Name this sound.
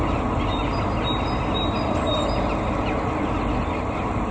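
outdoor ambience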